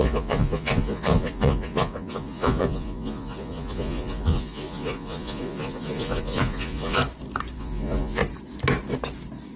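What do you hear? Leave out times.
A potato masher mashing cooked Jerusalem artichoke purée in a stainless steel Instant Pot inner pot: irregular squelches and metal clinks against the pot.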